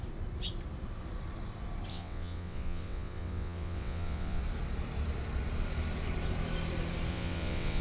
Lufeng Rd., 田尾鄉陸豐村 - in the roadside
Traffic sound, sound of the birds
Tianwei Township, Changhua County, Taiwan, 6 April 2017